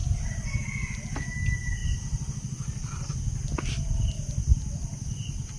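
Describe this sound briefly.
A man climbing through a bamboo fence.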